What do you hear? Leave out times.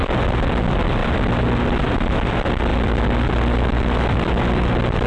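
Loud, steady static hiss from an analog FPV video receiver's recording.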